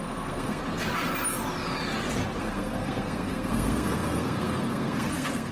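Automated side-loading garbage truck running steadily while its arm grabs a wheeled trash cart and lifts it to tip into the hopper.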